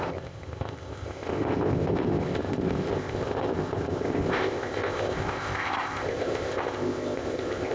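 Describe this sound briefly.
Motorcycle engine running while riding, with road and wind rumble on the microphone.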